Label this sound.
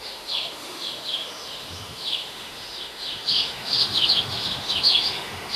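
chirping animals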